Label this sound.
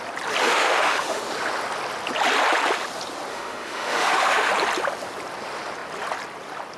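water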